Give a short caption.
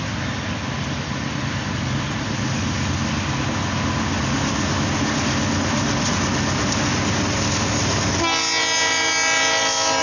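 Norfolk Southern diesel locomotives rumble by at track speed, the engine noise building as they pass.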